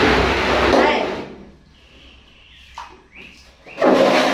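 Bath water splashing and pouring in two spells, about a second and a half at the start and again from about four seconds in, with a sharp knock about a second in.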